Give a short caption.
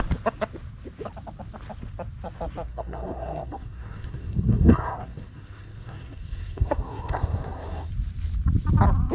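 Chickens clucking while they forage, with scattered scratching and rustling clicks through leaves and compost.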